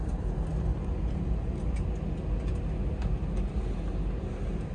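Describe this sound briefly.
Airbus A320 cabin noise from a forward window seat.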